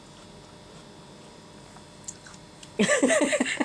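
A woman laughing: a quick run of laughs starting about three seconds in, after a quiet stretch.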